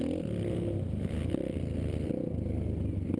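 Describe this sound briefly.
Pit bike's small single-cylinder four-stroke engine riding a dirt track, revving up and easing off again and again through corners and jumps.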